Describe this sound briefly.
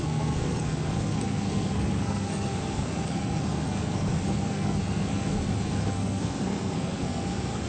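Inside a 2012 Gillig Low Floor 40-foot transit bus under way: a steady low engine drone over road noise.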